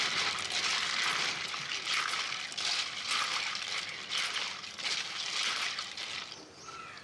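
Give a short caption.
Water poured into a brass pot of apple snails, splashing, while a hand swishes and rubs the snails in the water to wash them.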